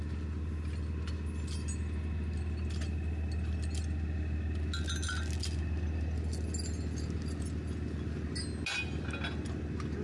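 Diesel engine idling steadily, with metal clinks of chain and rigging hardware being handled: a cluster about five seconds in and the sharpest clink near nine seconds.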